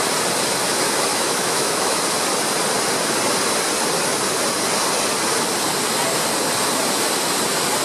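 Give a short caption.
Davis Falls, a large waterfall plunging into a narrow rock gorge: a loud, steady rush of falling water.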